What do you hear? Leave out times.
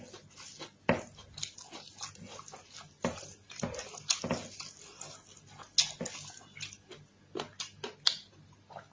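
Close-miked chewing and biting: irregular wet mouth clicks and smacks from a man eating chicken curry and rice with his fingers.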